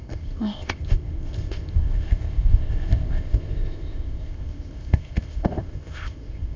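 Steady low rumble inside a car cabin, with a few light clicks and rustles from the phone and clothing being handled.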